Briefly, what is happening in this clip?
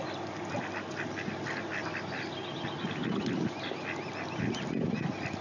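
Waterfowl calling: mute swan cygnets peeping in a steady run of short, high calls, with mallard ducks quacking.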